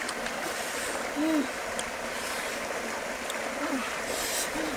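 Steady rush of flowing river water, with three short low hums from a person eating and a few faint clicks.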